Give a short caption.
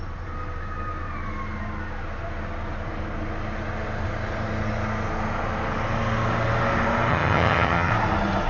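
Motor vehicles driving past on a town street, with low engine tones.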